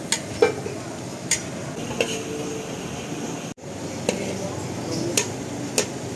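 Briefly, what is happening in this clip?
Prawns sizzling in sauce in a large steel wok, stirred with a metal spatula that clinks against the pan several times.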